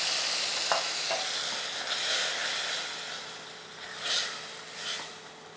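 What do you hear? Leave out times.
Soaked chana dal and its soaking water hitting hot oil and spices in the pot.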